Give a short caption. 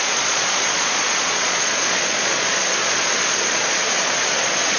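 Heavy thunderstorm rain pouring down hard and steady, a loud unbroken hiss of downpour on paving and running water.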